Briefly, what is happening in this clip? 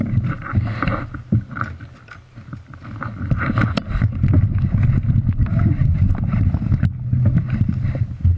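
Wind rumble on an action camera's microphone and tyre noise as a mountain bike rolls along a gravel track, with scattered rattles from the stones.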